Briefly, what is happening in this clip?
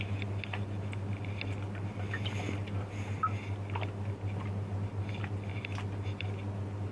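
Chicken being worked by hand in a thick batter with small wet clicks and squelches, over a steady low hum.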